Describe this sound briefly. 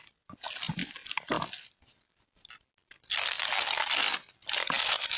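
Dry leaves of a red ants' leaf nest crackling and tearing as the nest is broken apart and shaken over a woven bamboo tray.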